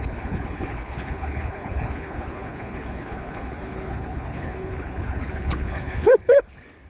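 Water splashing and churning as a hooked fish thrashes at the surface beside a kayak. Near the end come two short rising chirps and then a loud high-pitched call that rises and falls.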